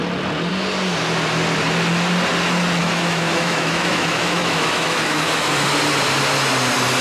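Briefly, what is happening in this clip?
Methanol-burning Minneapolis-Moline light super stock pulling tractor engine running at the line.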